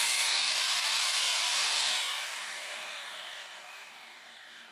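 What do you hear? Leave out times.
Electric angle grinder notching a metal rod held in a vise, a steady grinding noise.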